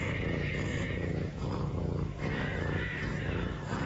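Grey domestic cat purring faintly, in pulses about a second long.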